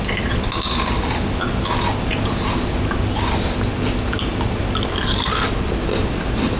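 Crunchy sound of salt-fried kerupuk (Indonesian crackers): scattered crisp snaps and crackles, with a sharper pair of snaps about a second in and a short flurry later on.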